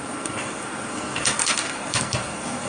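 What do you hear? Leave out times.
Plastic pony beads clicking lightly against each other and against fingernails as they are handled and threaded onto string, in scattered small clicks, some in quick clusters.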